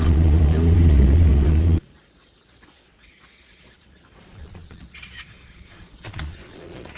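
Low steady rumble of a safari vehicle's engine running. It cuts off abruptly a little over one and a half seconds in, leaving faint bush ambience with light rustles and clicks.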